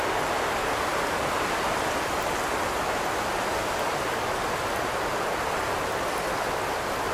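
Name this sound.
wind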